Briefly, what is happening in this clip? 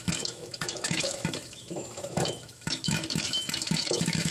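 Popcorn kernels popping in a lidded pot.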